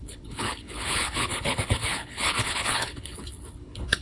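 Fingers rubbing over paper, pressing a photo down onto a card: a run of quick, faint scratchy strokes from about half a second in until about three seconds in.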